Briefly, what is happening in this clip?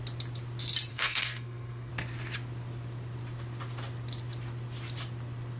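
Light metallic clinks and taps as a small hand tool works on an aluminium motor bracket and shaft coupling while its screws are tightened.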